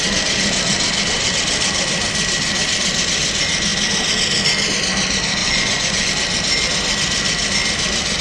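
Diesel locomotive engine running steadily, a constant low rumble with a thin steady high whine over it.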